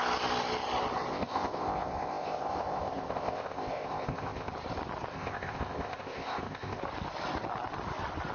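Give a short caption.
Steady wind rush over the microphone of a bicycle-mounted camera while riding a road bike at speed.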